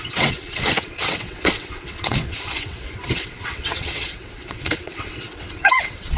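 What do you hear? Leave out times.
Dry dead leaves and yard debris rustling and crunching in irregular strokes as they are handled and pushed into a paper yard-waste bag.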